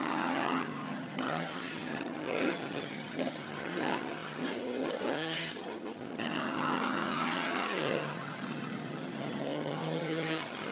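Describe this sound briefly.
Motocross bikes, one a Husqvarna, ridden hard round a dirt track. The engines rev up and drop back over and over as the riders accelerate, change gear and land jumps.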